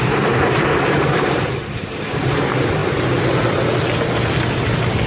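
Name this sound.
truck engine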